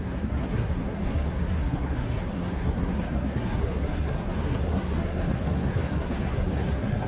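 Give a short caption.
Freight train rolling past, its wheels clattering over rail joints under a steady low rumble.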